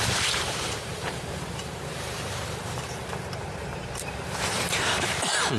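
Lazair ultralight's twin engines idling with a low steady drone as it taxis, with the airframe rattling. Near the end there is a loud clatter and a short falling whine.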